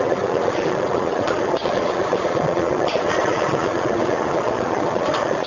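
Semi-automatic chips pouch packing machine running: a steady mechanical hum with a few sharp clicks spaced a second or more apart.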